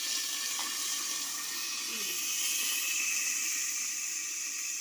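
Onions frying in hot oil in a covered aluminium pot: a steady sizzling hiss, the onions already browned.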